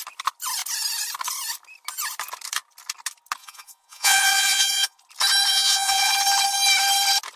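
Cordless reciprocating saw cutting out floor framing: a high, steady motor whine about halfway in, running for under a second, stopping briefly, then running again for about two seconds. Before it, choppy bursts of harsh noise.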